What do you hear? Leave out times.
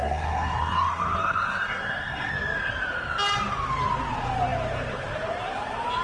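Ambulance siren wailing in a slow rise and fall.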